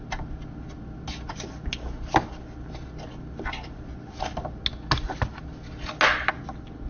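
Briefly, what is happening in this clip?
Scattered clicks, scrapes and taps of hands and a plastic pry pick working at the bottom cover of an ASUS UX301L laptop, trying to pry the stuck panel loose.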